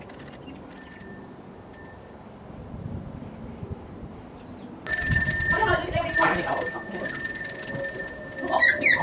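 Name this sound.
bell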